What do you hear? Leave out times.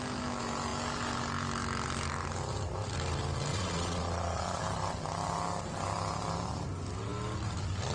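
Several full-size pickup truck engines running hard in a demolition derby, revving up and down over and over, with a number of sharp crunching impacts as the trucks ram each other.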